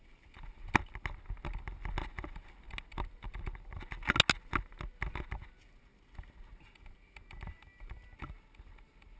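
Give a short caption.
Mountain bike riding fast down a dusty dirt trail: tyres on loose dirt, the bike's chain and frame rattling over bumps, and wind rumble on the microphone.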